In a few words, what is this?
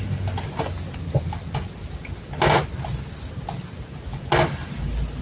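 paintbrush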